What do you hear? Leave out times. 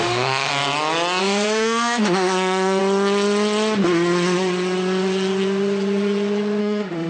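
Rally cars at full throttle on stage, among them an Opel Kadett C and an Opel Astra kit car. The engines rev hard, climbing in pitch and dropping at each gear change, one car after another.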